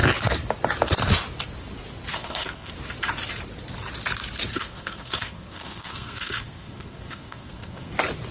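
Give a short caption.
Glossy slime being worked by hand, making sticky wet pops and clicks as it is picked out of a plastic tray, squished and pulled apart.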